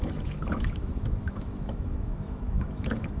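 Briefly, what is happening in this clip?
Water splashing and slapping against the hull of a Kyosho Seawind RC sailboat under sail, heard close up from its deck, with a steady rumble of wind on the microphone.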